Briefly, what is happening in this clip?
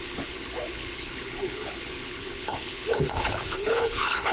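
Chopped garlic sizzling in hot oil in a pot, the first step of cooking rice.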